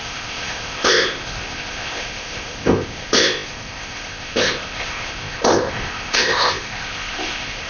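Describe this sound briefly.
Metal spatula knocking and scraping against a frying pan while tofu fries, over a faint steady hiss.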